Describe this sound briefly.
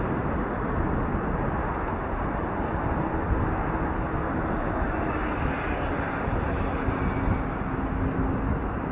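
Steady rushing outdoor noise.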